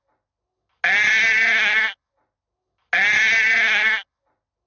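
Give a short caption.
Sheep bleating.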